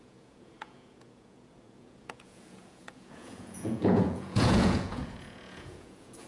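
Metal-framed glass shower door being moved: a few light clicks, then a loud sliding noise about three and a half seconds in that lasts about a second and a half.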